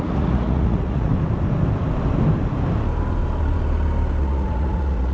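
2005 BMW R1200GS's flat-twin engine running steadily while riding along a gravel road, with a constant rumble of wind and road noise. A faint steady whine joins it about halfway through.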